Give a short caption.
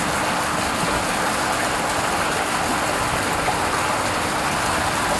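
Small garden fountain's water splashing and trickling steadily into its basin, a close, even patter like light rain, with a faint steady hum underneath.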